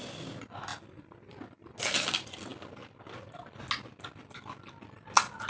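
Crisp pani puri shells cracking and being crunched and chewed, in irregular bursts; the loudest crunch comes about two seconds in, with two sharper cracks near the end.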